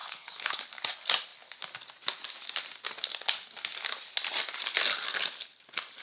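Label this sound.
wrapping paper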